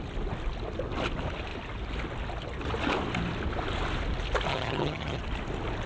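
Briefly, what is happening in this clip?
Wind buffeting the microphone over water lapping around a kayak, with a few short splashes.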